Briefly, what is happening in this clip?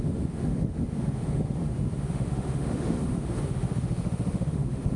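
Kawasaki Z650's parallel-twin engine running steadily under way.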